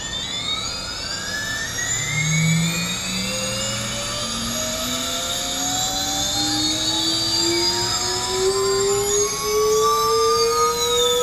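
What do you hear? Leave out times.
A 2108-size brushless drone motor spinning up on a thrust test stand under a slow automatic throttle ramp, with no propeller load: a whine that climbs steadily in pitch and grows louder as the motor speeds up toward about 30,000 RPM, with thin high-pitched tones sweeping above it.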